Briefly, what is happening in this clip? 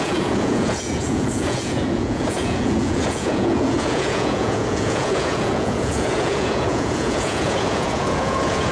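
Double-stack intermodal freight train passing close by at speed: a steady, loud rumble and rattle of steel wheels on the rails, with a regular clickety-clack as the well cars' wheels cross rail joints.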